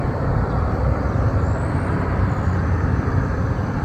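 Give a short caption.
Steady low rumble of distant engine noise, even throughout, with a faint thin high tone above it.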